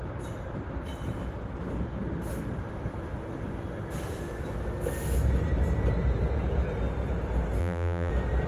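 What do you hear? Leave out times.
Canadian National diesel freight locomotives rumbling as they pull a train slowly toward and past.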